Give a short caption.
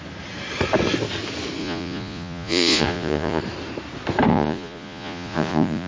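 Plastic handling knocks and clicks from a fishing rod being shifted in a clamp-on plastic rod holder.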